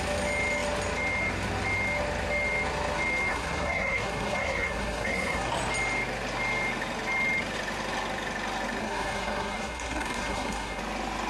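A vehicle's reversing alarm beeps evenly, about three beeps every two seconds, and stops about seven and a half seconds in. A steady low machine hum runs underneath.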